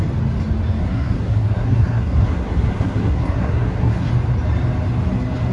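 BNSF freight trains rolling past on adjacent tracks, an intermodal train of trailers on flatcars and a coal train of open hoppers. Steel wheels on rail make a steady low rumble, with a few faint clicks.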